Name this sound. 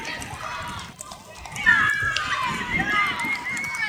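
voices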